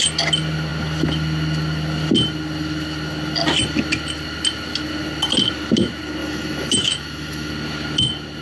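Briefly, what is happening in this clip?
Long steel through-bolts and metal parts of a hydraulic drive motor clinking and knocking as they are handled and set down, a string of sharp clinks at irregular intervals over a steady low hum.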